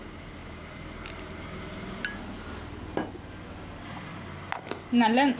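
Water poured into a steel mixer-grinder jar of cashews, green chilli and curry leaves, followed by a sharp knock about two thirds of the way through and a click or two near the end as the jar and its plastic lid are handled.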